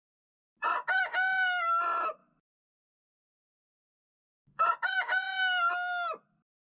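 Rooster crowing twice, each crow a full cock-a-doodle-doo of about a second and a half, with a silent gap of two seconds between them.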